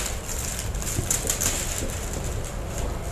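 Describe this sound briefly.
Wooden spatula stirring and scraping melting sugar around a nonstick frying pan, in irregular soft strokes with a few sharper knocks of the spatula against the pan.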